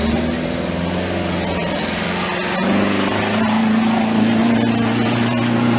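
Off-road 4x4's engine running hard under load in deep mud. The revs step up about two and a half seconds in and hold, then drop off sharply just before the end.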